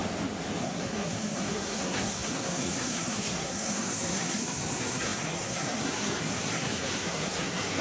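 Heavy freight train of tank cars and covered hoppers loaded with frac sand rolling past, the steel wheels giving a steady rumble and clickety-clack over the rail joints.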